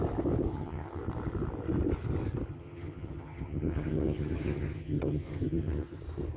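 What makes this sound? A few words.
wind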